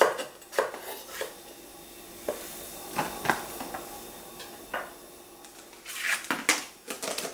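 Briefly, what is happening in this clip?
Kitchen prep sounds: scattered clinks and taps of dishes and utensils, and a knife working broccoli stalks on a wooden cutting board.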